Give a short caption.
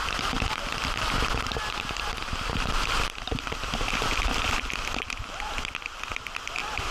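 Artificial rain falling steadily from overhead in a cave, a dense hiss with many sharp drops hitting the camera directly.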